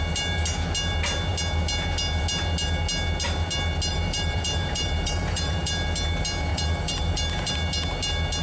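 Loaded freight tank cars rolling past with a low rumble, while a railroad crossing bell rings steadily at about three strokes a second.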